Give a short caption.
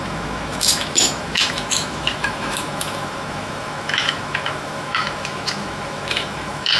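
Small plastic gears and housing parts of a clockwork toy car clicking and tapping as they are handled and fitted together: irregular sharp little clicks, sometimes several close together, with quiet between.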